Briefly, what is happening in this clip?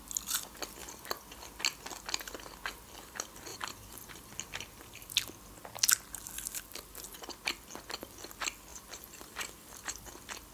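A person biting into a minced-meat lula kebab and chewing it, heard as a steady run of irregular wet mouth clicks and smacks.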